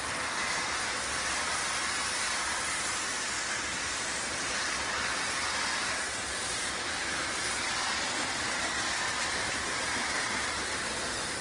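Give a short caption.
Pressure washer spraying a high-pressure water jet onto a truck's tarpaulin cover: a steady hiss. Late on, a low steady hum joins it.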